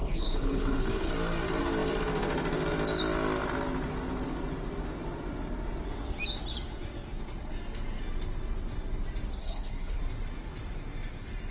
Jianguo Rd., 台中市, Taiwan - Walking on the road
Walking on the streets, Traffic Sound
Taichung City, Taiwan